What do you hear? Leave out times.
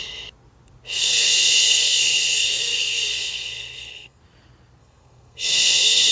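A woman shushing.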